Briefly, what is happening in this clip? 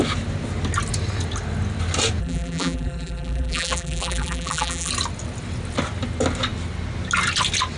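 Water splashing and dripping in a string of short, irregular splashes as water is poured and scooped by hand from a plastic bucket and tub onto a wet concrete floor.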